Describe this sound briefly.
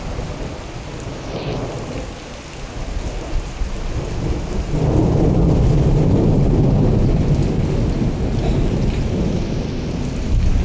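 Heavy rain pouring steadily.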